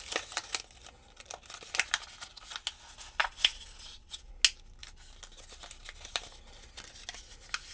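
A folded dollar bill being creased and shaped by hand: crisp crackles and snaps of the banknote, many in the first half and sparser later.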